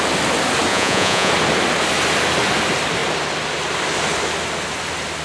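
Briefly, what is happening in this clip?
Small waves washing onto a sandy beach: a steady hiss of surf that swells gently and eases off.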